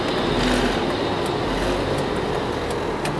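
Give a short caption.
City traffic heard from inside a moving car: a steady mix of engine and road noise.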